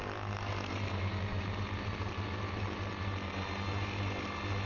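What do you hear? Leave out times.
Multirotor drone's electric motors and propellers whining steadily, heard from the drone's own onboard camera, the pitch wavering slightly as it manoeuvres.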